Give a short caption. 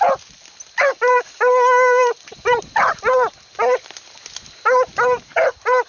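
Beagle baying on a rabbit's scent line.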